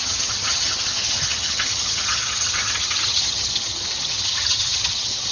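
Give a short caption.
Heavy rain falling steadily, an even, dense hiss of rain pouring down on clay-tile roofs.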